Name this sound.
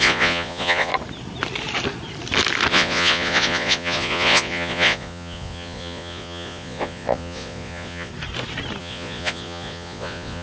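knocks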